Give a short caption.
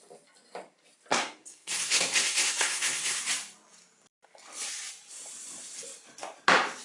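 Wooden mallet knocking on the rusty steel frame and rods of a chisel mortiser to drive the parts apart, in bursts of rapid knocks with short pauses between. Loose metal parts clink as they are handled.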